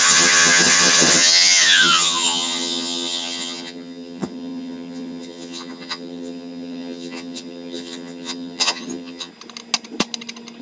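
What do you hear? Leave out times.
Angle grinder cutting into a steel pipe, with a loud whine.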